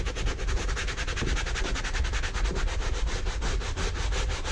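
Stiff-bristle scrub brush scrubbing a wet, foam-covered rubber floor mat in rapid, even back-and-forth strokes, working the vinyl cleaner into the dirt.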